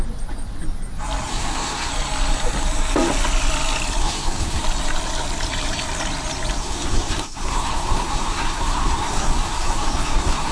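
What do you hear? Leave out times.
Tap water running and splashing over crabs held under it by hand, draining into a stainless steel sink.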